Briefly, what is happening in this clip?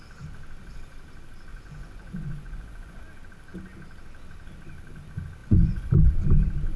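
RC stadium trucks running on a dirt track.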